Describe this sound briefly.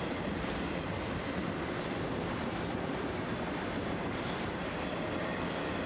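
Freight cars of a CSX train rolling past at close range, a loud, steady rumble of wheels on rail with brief high screeching at times.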